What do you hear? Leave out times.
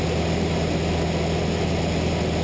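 Light single-engine piston airplane's engine and propeller heard from inside the cockpit: a loud, steady drone at constant power in cruise, with a low hum and cabin noise and no change in pitch.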